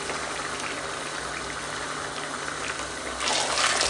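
Rice in hot water, butter and oil boiling hard in a pot, a steady bubbling. Near the end a bowl of hot water is poured in, a louder gush of liquid.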